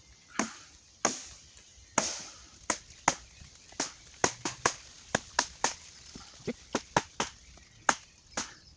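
Wooden baton striking the spine of a Tramontina machete to drive it down through a log round (batoning): a long series of sharp knocks at an uneven pace, some coming in quick runs of two or three.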